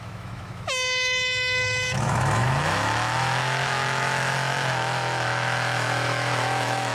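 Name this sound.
buggy engine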